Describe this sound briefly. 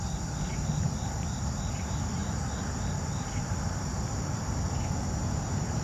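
Steady high-pitched drone of an insect chorus.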